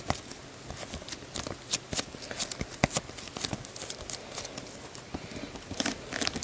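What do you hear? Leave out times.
Soft putty-like slime studded with small foam beads, kneaded, stretched and folded by hand, giving many small irregular crackles, pops and tearing sounds throughout.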